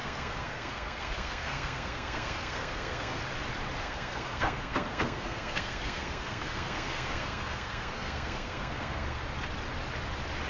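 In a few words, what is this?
wind and surf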